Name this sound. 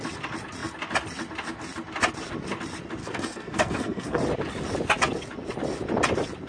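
stationary engine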